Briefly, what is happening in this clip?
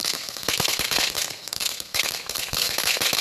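Ground fountain firework spraying sparks with a crackling effect.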